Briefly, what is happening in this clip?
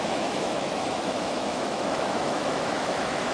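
Ocean shore-break waves crashing and washing up the beach in a continuous loud rush of whitewater.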